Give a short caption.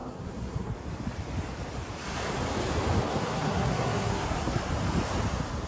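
Small waves breaking and washing up a sandy beach, swelling and ebbing in several surges, with wind buffeting the microphone.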